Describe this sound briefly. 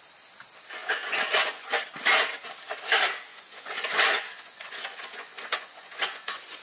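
Steady high-pitched insect drone, with many irregular clicks and knocks over it.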